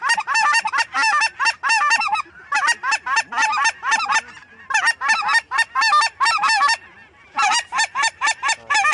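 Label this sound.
geese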